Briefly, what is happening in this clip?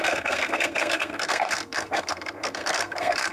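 Aquarium canister filter pump switched on and self-priming.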